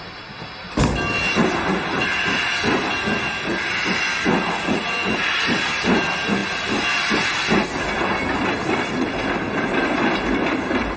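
Steam locomotive letting off steam in a loud, steady hiss, with a regular chuffing beat underneath. It starts suddenly about half a second in and falls away just before the end.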